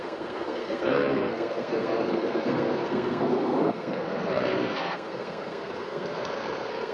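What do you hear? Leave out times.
Stormy wind blowing steadily.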